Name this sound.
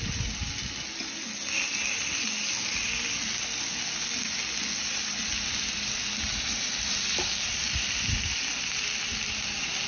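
frying food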